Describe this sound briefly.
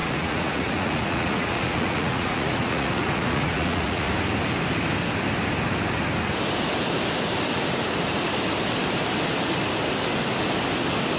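A river in full flood, fast muddy water rushing and churning in a steady, loud roar.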